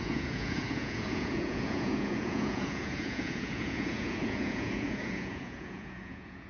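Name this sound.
train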